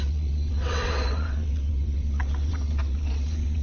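A short, noisy breath about a second in, the kind of sharp breath someone takes while eating fiery chilli-laden rice, followed by a few faint mouth clicks of chewing.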